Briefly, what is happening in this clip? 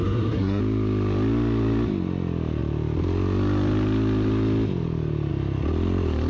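Dirt bike engine ridden hard on an off-road race course, its pitch rising and falling over and over as the throttle is opened and shut and the gears change, with the odd knock and rattle.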